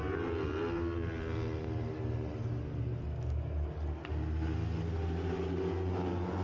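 Superbike racing engines at high revs, their pitch rising and falling as the bikes accelerate and shift, over a steady low rumble.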